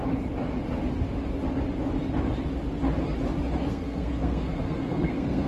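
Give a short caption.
Moscow metro train running at speed between stations, heard from inside the carriage: a steady, loud rumble of wheels and running gear on the track, with a constant hum underneath.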